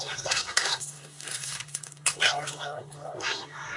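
A young girl's high voice, wordless and rising and falling in pitch, with light clicks and clatter of small plastic toys being handled on a tabletop in between.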